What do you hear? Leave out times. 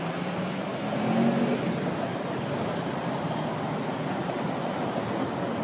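Vienna ULF ultra-low-floor tram rolling slowly past on a curve.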